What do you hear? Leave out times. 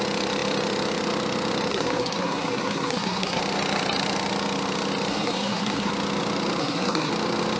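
Worn-out 212cc single-cylinder go-kart engine running at a steady pitch, held wide open during a top-speed run. The engine is tired, with heavy blow-by.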